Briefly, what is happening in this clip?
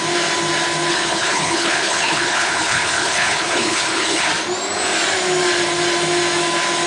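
Handheld electric rotary sander with a disc pad sanding wood: a steady gritty hiss over a motor whine whose pitch dips and recovers again and again as the disc is pressed into the surface.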